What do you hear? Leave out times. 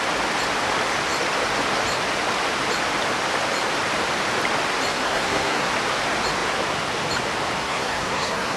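Steady rushing noise of running water.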